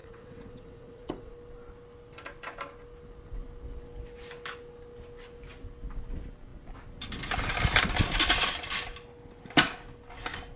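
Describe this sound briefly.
Small metal clicks and clinks of hand tools being handled as a tap and its holder are worked out of a freshly tapped hole, over a faint steady hum.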